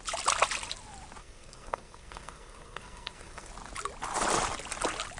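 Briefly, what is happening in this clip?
A hooked grayling splashing and thrashing at the lake surface as it is played in close to shore. The splashing comes in three short bouts.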